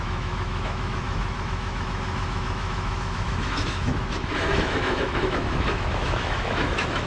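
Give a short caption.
International Harvester 986 tractor's diesel engine running steadily as the tractors creep forward, with a few louder stretches of clatter.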